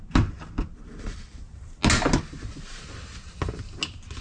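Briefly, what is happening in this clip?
Irregular clicks, knocks and thunks of hand work on plastic body-panel fasteners: push pins being pulled and clips fitted into the panel behind the seats of a side-by-side.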